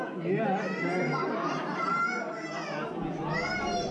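Children's voices talking and calling out over the chatter of other visitors.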